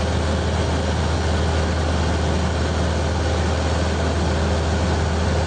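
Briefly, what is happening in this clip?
Cessna 172's piston engine and propeller running steadily in flight, heard from inside the cabin: a loud, deep, unbroken drone with an even hiss over it.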